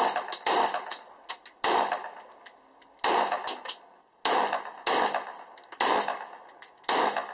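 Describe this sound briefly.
Semi-automatic shots from a JP Gladiator AR-15 rifle fired in quick succession.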